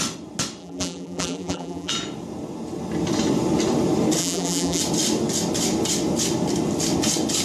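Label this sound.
hammer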